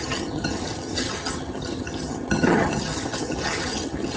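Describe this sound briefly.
Hands kneading raw minced beef in a glass mixing bowl: quiet handling of the meat.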